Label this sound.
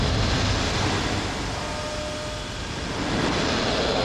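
siren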